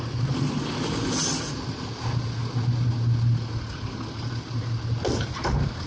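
Automated side-loader garbage truck running with a steady low hum while its hydraulic grabber arm swings up and back down. There is a brief hiss about a second in, and three sharp clunks near the end, the last the loudest.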